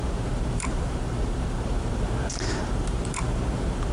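A few faint computer mouse clicks: one about a second in and a small cluster near three seconds, over a low steady hum.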